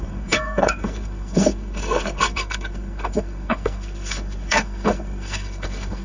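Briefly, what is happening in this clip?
A wooden spoon stirring a thick sauce in a pot with soft scraping sounds.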